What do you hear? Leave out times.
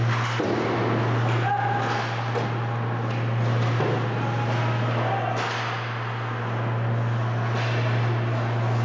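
Ice hockey play on a rink: sharp clacks of sticks on the puck and ice, skate blades scraping, and knocks of the puck and players against the boards, scattered irregularly over a steady low hum.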